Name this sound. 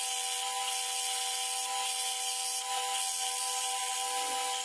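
grinder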